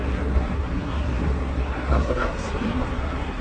Sint-Jans-Molenbeek, Belgium - A station is also a meeting place
A train station is also a meeting spot, another use of a quay, in this case, the train sound is from a further track, but can be heard a group of young people just sitting there to chat : meeting just there before heading together somewhere. The end-of-track repeated sounds are from the uplifting escalator to the quiet hall.